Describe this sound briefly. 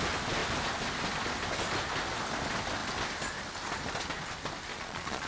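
Heavy hailstorm.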